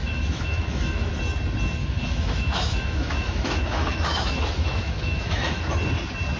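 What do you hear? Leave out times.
A loaded coal train passing a grade crossing.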